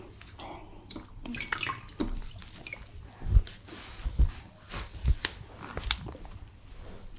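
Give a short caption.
Close-miked eating by hand: fingers squishing and scooping through thick egusi soup in a glass dish, mixed with mouth chewing sounds. Short wet clicks and smacks come throughout.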